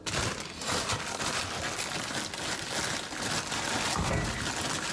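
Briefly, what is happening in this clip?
Kitchen tap running water into a stainless-steel sink while a pot is rinsed, with knocks and clatter of cookware.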